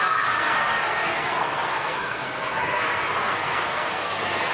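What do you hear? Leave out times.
Background hubbub of a busy indoor play hall: many children's and adults' voices chattering at a distance.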